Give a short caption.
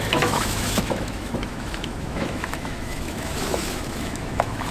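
Soup bubbling in a large pot with a steady hiss while it is stirred and ladled out, with scrapes and clinks of the ladle and containers now and then.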